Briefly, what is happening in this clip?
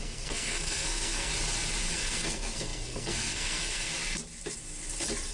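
Elevator car in motion.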